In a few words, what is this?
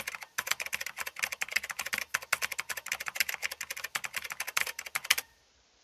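keyboard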